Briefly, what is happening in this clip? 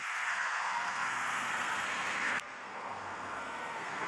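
Road traffic: passing cars' tyre and engine noise, swelling as a car approaches.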